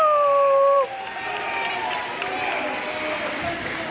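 A spectator's loud, held shout lasting about a second, then crowd applause and cheering for a wrestling pin.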